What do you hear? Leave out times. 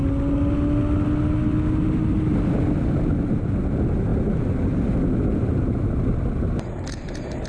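BMW S1000RR's inline-four engine pulling through a corner sequence under heavy wind noise.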